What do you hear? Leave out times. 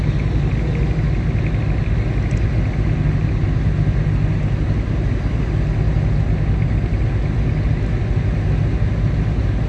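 Steady low drone of ship engines from the tug and the large cargo ship it is pulling, unchanging throughout.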